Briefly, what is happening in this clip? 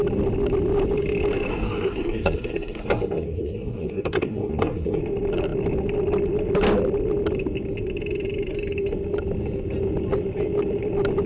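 Steady wind and road noise from riding a bicycle, picked up by the bike's camera.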